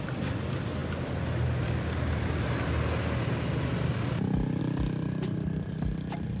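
A motor vehicle's engine running with road and wind noise, which changes abruptly about four seconds in to a steadier, lower hum with less hiss.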